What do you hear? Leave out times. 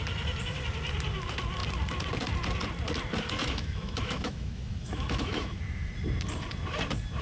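Traxxas TRX-4 RC crawler on Traxx tracks driving over rocks: an electric motor and drivetrain whine that rises and falls with the throttle, with frequent clicks and knocks as the tracks and chassis strike rock.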